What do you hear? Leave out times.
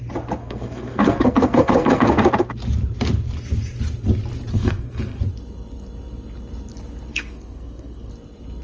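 A wooden spoon stirring and scraping chopped green onion, chilli and seasoning in an aluminium pot: a quick run of clattering knocks.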